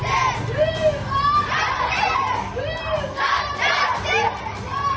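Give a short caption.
A marching group of young voices shouting protest slogans together, the chant repeating over and over.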